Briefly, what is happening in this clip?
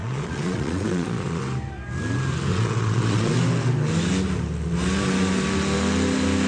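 Demolition derby SUVs and trucks revving their engines hard, several engines at once, the pitch climbing and dropping again and again as they drive and ram on a dirt track.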